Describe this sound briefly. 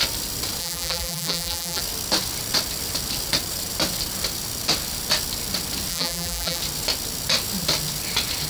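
Juggling balls smacking into the hands as they are caught in a windmill juggling pattern.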